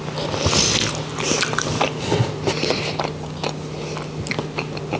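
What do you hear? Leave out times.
Close-miked biting and chewing of a Beyond BBQ cheeseburger with onion rings inside.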